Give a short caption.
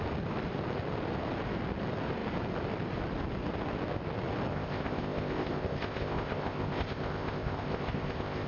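Steady loud rush of airflow over a wing-tip camera on a radio-controlled A-10 model jet in flight, with the model's electric ducted fans running underneath.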